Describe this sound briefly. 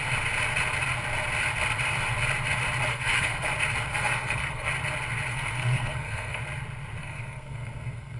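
Mercedes-Benz C250 Coupe driving.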